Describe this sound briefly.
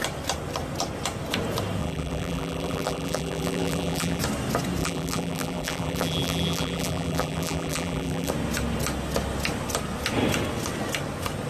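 Knife chopping green bell pepper (capsicum) on a wooden chopping board.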